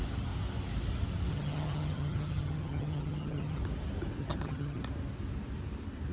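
Steady low jet noise from a Boeing 737-800's CFM56 engines as the airliner rolls out after landing, mixed with wind on the microphone. A few light clicks come about four and a half seconds in.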